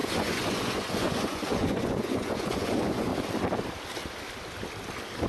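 Waves washing and splashing against the boulders of a rock jetty, with wind buffeting the microphone. It eases off for a moment about three and a half seconds in.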